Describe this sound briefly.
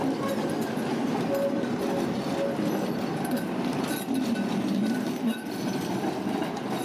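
Tatra T5C5 trams running on street track.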